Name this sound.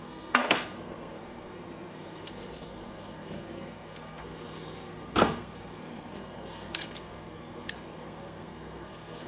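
metal parts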